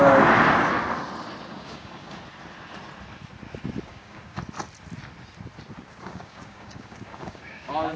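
A person's voice briefly at the start, then quiet outdoor ambience with scattered faint taps and knocks.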